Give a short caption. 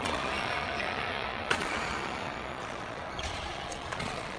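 Badminton racket strikes on a shuttlecock during a rally, echoing in a large sports hall.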